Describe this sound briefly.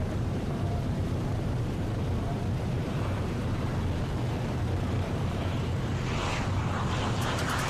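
P-51 Mustang's V-12 piston engine running steadily on the ground, its propeller turning.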